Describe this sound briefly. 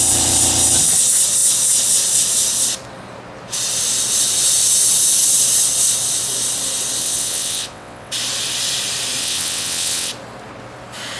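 Airbrush spraying in long hissing bursts, broken by brief gaps where the trigger is let off.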